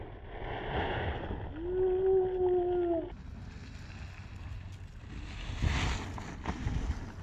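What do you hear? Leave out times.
Rumbling noise of wind on the microphone and mountainboard wheels rolling over a packed-dirt track, heard across several short clips.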